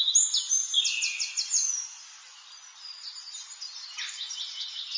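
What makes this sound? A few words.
bird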